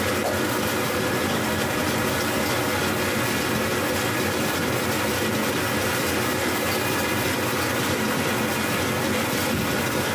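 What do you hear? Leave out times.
Stand mixer's motor running steadily, its wire whisk whipping meringue in a steel bowl.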